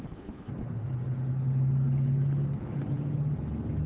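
A low, steady engine-like hum that comes in about a second in, swells, breaks off briefly near three seconds, and then resumes.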